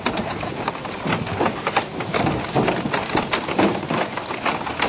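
Many fish leaping out of the river and splashing back, some striking the boat: a dense, irregular patter of splashes and knocks.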